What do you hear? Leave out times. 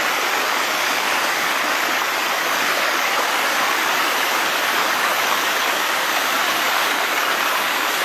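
Waterfall water rushing steadily as it cascades in shallow sheets over rock.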